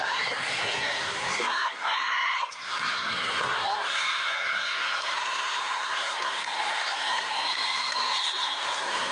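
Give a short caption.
Indoor volleyball gym sound: crowd voices, sneakers squeaking on the hardwood court and the ball being struck during play.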